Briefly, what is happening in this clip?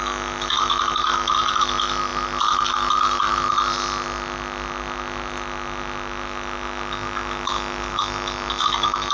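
Computer keyboard typing in several bursts of quick clicks, with pauses between them, over a steady electrical hum.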